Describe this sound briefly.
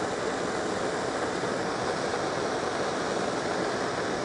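Handheld gas blowtorch burning with a steady hiss as its flame heats the blades of pruning shears to disinfect them.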